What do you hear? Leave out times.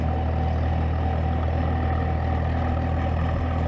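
Tractor engine running steadily under way, heard from a camera mounted beside its exhaust stack.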